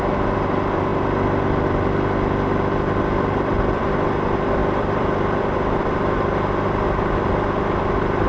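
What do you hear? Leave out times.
Motorcycle engine running at a steady cruise of about 80 km/h, with a constant engine note under wind and road noise, inside a long road tunnel.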